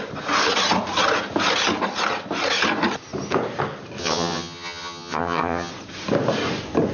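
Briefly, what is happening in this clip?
Metal bench hand plane cutting shavings along a sapele tiller blank in quick repeated strokes, each a rasping hiss of the blade shearing the wood.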